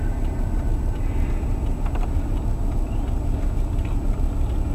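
Steady low rumble of a car's engine and cabin, picked up by a dash camera's microphone inside the car.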